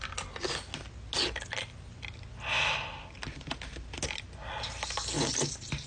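Ice cube sprinkled with lemon juice crunching and being chewed in the mouth: a run of irregular small crunches and clicks, with a short hiss of breath about two and a half seconds in.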